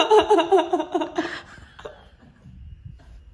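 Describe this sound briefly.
A woman crying hard: a sharp breath.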